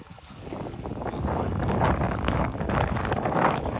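Wind buffeting the phone's microphone as a low, gusty rumble that swells about a second in and stays loud, after a short laugh at the start.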